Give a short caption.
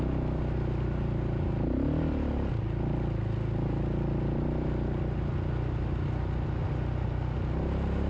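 Off-road vehicle engine running under load while riding over sand, its pitch rising and falling with the throttle.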